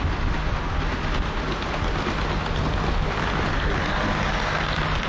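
HO-scale model KiHa 40 and KiHa 58 diesel railcars rolling on sectional track, a steady whirring rumble of wheels and motors. It grows louder from about three seconds in as the trains close on the microphone, with small clicks as the wheels cross rail joints.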